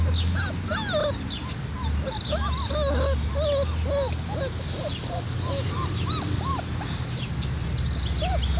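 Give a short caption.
Four-week-old Alaskan Malamute puppies giving a string of short, squeaky yips and whimpers while they play-fight.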